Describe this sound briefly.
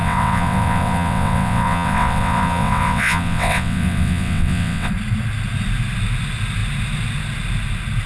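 Wind rushing over the camera microphone during a tandem paraglider flight, a steady low rumble.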